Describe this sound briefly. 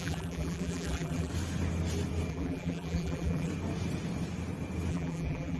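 Damp sand-cement being crumbled and sifted by hand: gritty crunching and the crackle of falling grit, over a steady low rumble.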